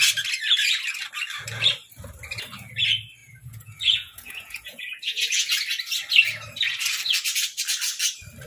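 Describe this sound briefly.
A flock of budgerigars chattering and chirping together in bursts, broken by a few sudden short gaps.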